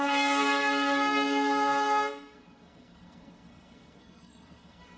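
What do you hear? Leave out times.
Darjeeling toy train's horn sounding.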